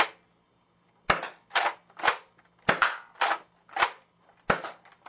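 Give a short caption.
Modded Nerf Elite Alpha Trooper pump-action blaster, fitted with a metal trigger catch, being primed and fired over and over in a test firing.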